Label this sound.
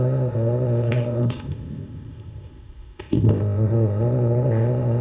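sump pump motor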